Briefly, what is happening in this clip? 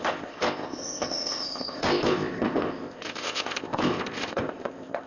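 Fireworks going off: a string of sharp bangs and crackles.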